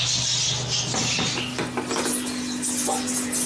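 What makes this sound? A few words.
spatula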